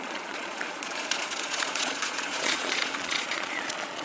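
Steady riding noise from a bicycle on rough, cracked asphalt: tyres rolling with wind across the microphone, and faint small clicks and rattles throughout.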